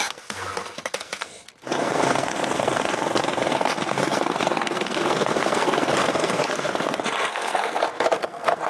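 Skateboard clacks and impacts on concrete, then skateboard wheels rolling over paving stones close to the microphone: a loud, rough rumble with rapid clatter for about seven seconds, ending in a few more sharp clacks.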